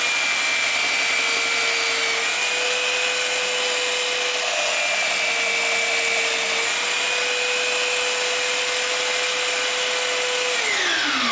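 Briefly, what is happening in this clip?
Parkside PBS 900 C3 belt sander running with a pine board pressed against the belt.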